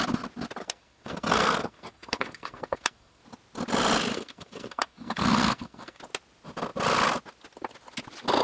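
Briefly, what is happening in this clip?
Japanese pull saw cutting dovetail pins against a magnetic saw guide.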